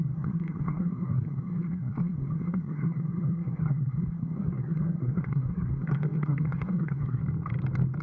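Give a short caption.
Mountain bike climbing, heard through an action camera's mic.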